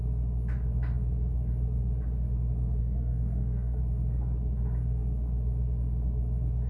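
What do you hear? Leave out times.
Refrigerator running with a steady low hum, heard from inside the closed fridge, with a few faint clicks scattered through.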